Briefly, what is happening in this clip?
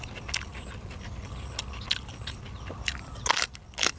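Close-up mouth sounds of someone eating grilled chicken and raw vegetables.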